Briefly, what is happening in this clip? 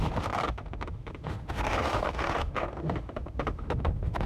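Irregular rustling with scattered light clicks: hands paying out a trotline and handling its foam float.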